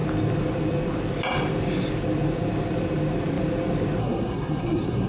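Chef's knife cutting a boiled carrot on a wooden cutting board: two sharp knocks of the blade on the board, about one and a half seconds in and again near the end.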